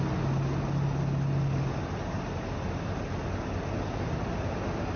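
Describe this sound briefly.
Steady low hum of an idling car engine.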